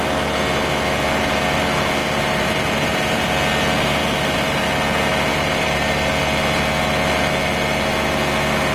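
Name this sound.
paramotor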